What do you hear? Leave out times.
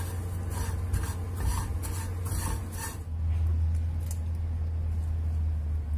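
Butter sizzling in a non-stick frying pan of dry vermicelli.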